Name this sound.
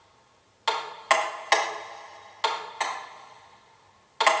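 percussion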